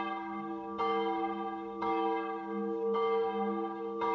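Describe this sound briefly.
Large church bell ringing the Saturday evening helgmålsringning that rings in Sunday.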